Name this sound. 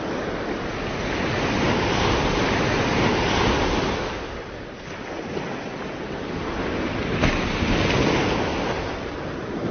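ocean waves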